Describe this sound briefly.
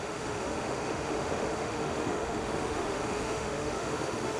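Automatic aluminium-can beer canning line running: empty cans clattering along the conveyors over the steady noise of the machinery.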